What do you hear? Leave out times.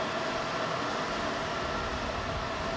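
Diesel locomotive running steadily at idle: a constant engine hum with a steady high whine over a wavering low rumble.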